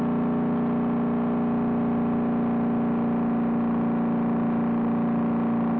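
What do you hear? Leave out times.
Honda Valkyrie's flat-six engine running through Cobra six-into-six exhaust pipes, holding a steady note at an even cruising speed.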